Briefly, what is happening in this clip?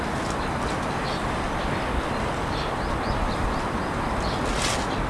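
Steady outdoor background noise of wind and distant town.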